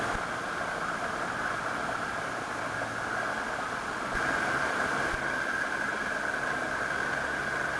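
A RIB's outboard engine running steadily at low, idling speed while the boat manoeuvres slowly, with a hiss of wind and water. The sound gets briefly louder for about a second, around four and a half seconds in.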